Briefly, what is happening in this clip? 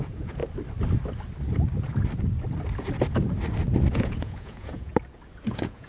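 Wind on the microphone and a low rumble on a small fishing boat at sea, with irregular knocks and clatter on board.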